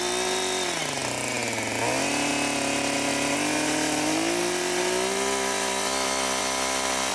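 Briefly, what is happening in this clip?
Two-stroke chainsaw running at high revs while cutting into a log to form a notch. Its pitch dips and recovers several times.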